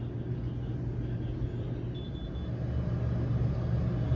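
Steady low rumble and hum of background machinery, with no other activity.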